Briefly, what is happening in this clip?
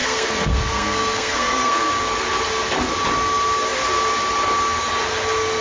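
Upright vacuum cleaner running steadily.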